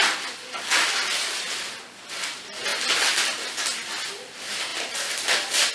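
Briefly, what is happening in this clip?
Plastic packing wrap crinkling and rustling in irregular bursts as it is cut open with a knife and pulled apart by hand.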